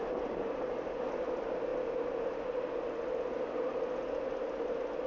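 Class 08 shunting locomotive's six-cylinder diesel engine running with a steady drone as it slowly hauls a Class 156 diesel unit along.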